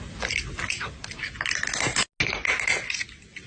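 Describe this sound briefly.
A cat chewing food noisily, with irregular crunching bites.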